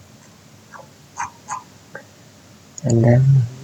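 A few faint computer mouse clicks, about four spread over the first half, in an otherwise near-silent room; then a man's voice briefly, about three seconds in.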